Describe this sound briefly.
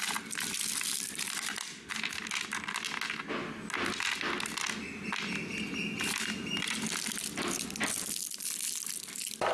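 Crinkling of candy wrappers and irregular clicks of hard sweets being handled.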